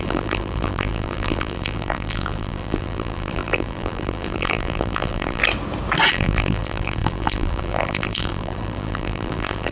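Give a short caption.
Close-miked chewing and mouth sounds of someone eating creamy pasta shells, with many short sharp clicks scattered through, as the fork works the pan.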